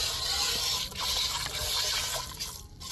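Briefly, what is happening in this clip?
Hand-milking.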